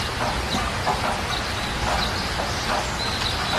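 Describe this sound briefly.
Outdoor ambience.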